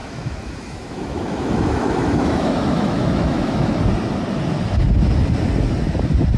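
Ocean surf breaking and washing up a sandy beach, a continuous rushing wash, with wind rumbling on the microphone. The low rumble rises sharply about five seconds in.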